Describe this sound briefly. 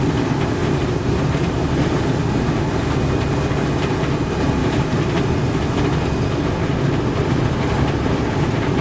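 The B-17G Flying Fortress's four Wright Cyclone nine-cylinder radial engines running at taxi power, heard as a steady, loud drone from inside the bomber's nose.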